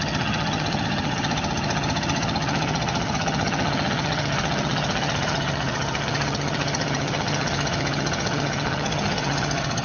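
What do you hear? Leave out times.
Two-wheel paddy tractor's engine running steadily under load while plowing a flooded rice field.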